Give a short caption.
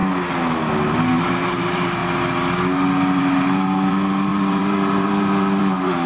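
Tractor engine working under load while driving a rear-mounted mulcher, a steady machine drone whose pitch sags and recovers several times as the mulcher bites into heavier growth.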